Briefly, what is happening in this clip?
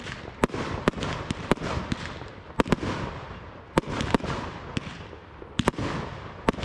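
Aerial fireworks display.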